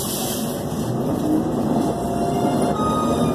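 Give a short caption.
Inside a city transit bus idling at a stop: a steady engine and ventilation hum.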